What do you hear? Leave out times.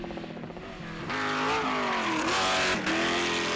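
Trophy truck race engine at full throttle.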